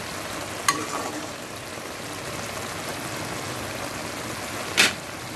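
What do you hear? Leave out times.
Ridge gourd and potato curry in poppy-seed gravy sizzling in a kadai, a steady frying hiss.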